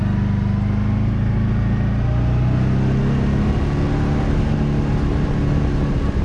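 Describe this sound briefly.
CF Moto UForce 550 side-by-side's single-cylinder engine running under way, heard from on board.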